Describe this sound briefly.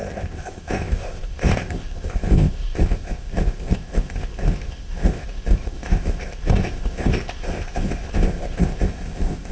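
Lake water splashing and slapping irregularly against the hull of a Sunfish sailboat under way, picked up by a waterproof camera mounted on the boat, with a steady low rumble underneath.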